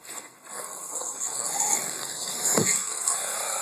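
Radio-controlled truck running and whining as it is driven over jumps, with a single thump about three quarters of the way through.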